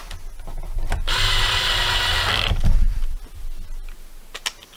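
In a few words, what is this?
drill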